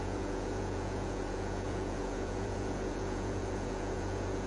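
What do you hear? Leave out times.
SCM Tech Z25 CNC overhead router running idle.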